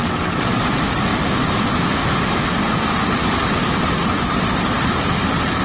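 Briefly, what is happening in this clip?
Munzur River whitewater rapids rushing over and around a boulder: a steady, unbroken wash of water noise.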